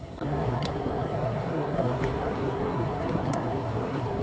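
Steady low rumble and hum of a running vehicle, starting abruptly just under half a second in, with a few faint clicks.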